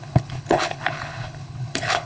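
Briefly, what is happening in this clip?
Salad of grated carrot, corn, beans and chicken stirred with a metal spoon in a plastic bowl: scattered clicks and crunchy scrapes.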